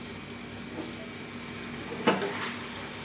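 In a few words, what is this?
frying pan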